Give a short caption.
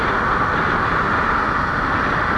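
Steady rush of wind and road noise heard from a moving motorcycle, with the bike's engine running underneath.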